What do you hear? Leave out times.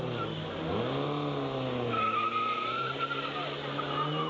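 Car engine revving up and down as the car is manoeuvred.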